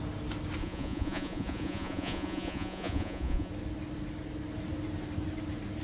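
Steady low hum and rumble of indoor room noise with one constant tone, a few light clicks in the first half, and a single dull low thump a little past halfway.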